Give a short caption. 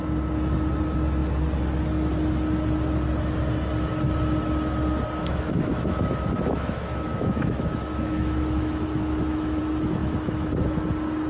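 A Mercedes-Benz 600 SEL's 6.0-litre V12 idling steadily, a constant low drone.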